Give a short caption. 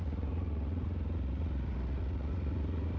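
A four-wheeler ATV's engine running steadily and loudly while riding, without pauses.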